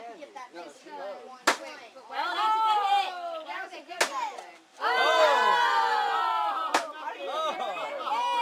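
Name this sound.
children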